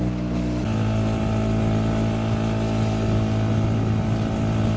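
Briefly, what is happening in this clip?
Boat motor running steadily at cruising speed.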